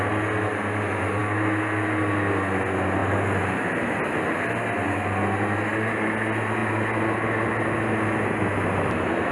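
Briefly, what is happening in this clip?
Small go-kart engine heard from the kart itself under wind noise, its note rising and falling as the kart speeds up and slows in traffic.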